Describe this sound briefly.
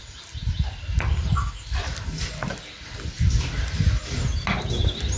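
Wooden spatula chopping soft butter in a ceramic bowl: soft squashing and scraping, with four sharp knocks where the spatula strikes the bowl.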